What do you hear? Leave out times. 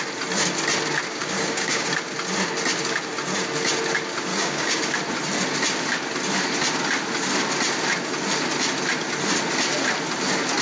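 GNA AV650 vertical form-fill-seal bagger running in production at about 60 cycles a minute, bagging mixed salad: a steady mechanical clatter with many repeated clicks over a steady hum.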